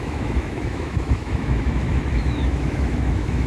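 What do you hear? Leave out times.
Wind buffeting the microphone outdoors: an uneven low rumble.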